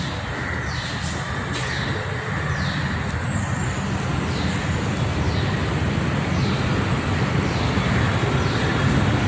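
Steady low mechanical rumble, like a vehicle engine in the background, slowly growing louder.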